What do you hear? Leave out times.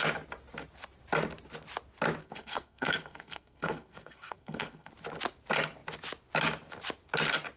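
Gold-foiled Nefertari tarot deck being shuffled by hand.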